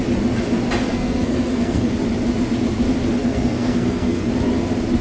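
A steady machine hum, like a motor or fan running, with one faint click about a second in.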